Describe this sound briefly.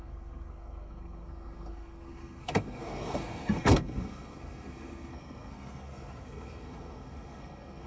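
A van's doors being handled.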